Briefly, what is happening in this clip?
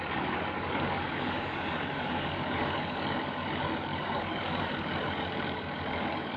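Tractor-driven wheat thresher running steadily and loudly while wheat sheaves are fed into it, with the tractor engine working under the load.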